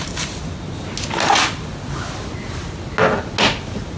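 Pen writing on paper: about six short scratchy strokes in three pairs, the louder ones about a second and a half and three and a half seconds in.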